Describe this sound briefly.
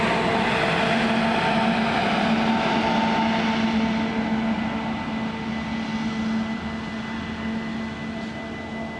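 A Stadler GTW diesel multiple unit passes over the level crossing.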